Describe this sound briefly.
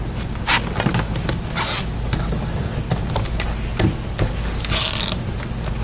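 Hands rubbing and pressing a ribbed rubber step tread down onto a running board's double-sided tape.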